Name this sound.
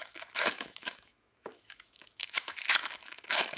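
card pack wrapper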